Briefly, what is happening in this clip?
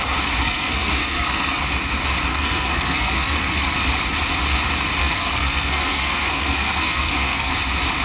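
Steady rush of wind on a motorcycle-mounted camera's microphone at highway speed, over a low drone of engine and tyre noise.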